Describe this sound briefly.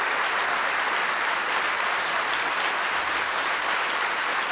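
Audience applauding steadily.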